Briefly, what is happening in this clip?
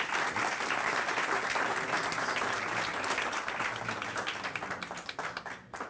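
Audience applauding. The clapping starts all at once.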